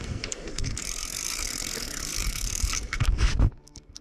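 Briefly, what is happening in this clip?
Fishing reel being cranked in two stretches, a fine whirring ratchet of its gears, with sharp handling knocks on the rod and camera.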